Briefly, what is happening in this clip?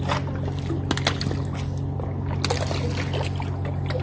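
Small lake waves lapping and trickling against the rocks at the foot of a stone shore wall, with scattered small splashes and clicks, over a steady low hum.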